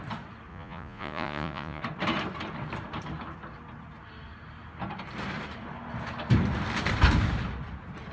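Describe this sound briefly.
Cat tracked excavator demolishing a house: its diesel engine runs steadily under repeated cracking, splintering and clattering of the walls and roof being torn apart.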